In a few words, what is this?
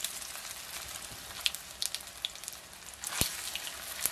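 frying food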